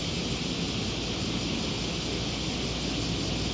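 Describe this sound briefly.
Insects trilling in a steady high hiss.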